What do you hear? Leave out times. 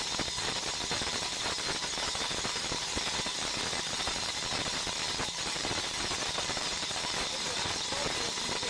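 On-car brake disc lathe running, its cutting tips skimming the faces of the spinning brake disc: a steady metallic cutting noise with a faint steady whine.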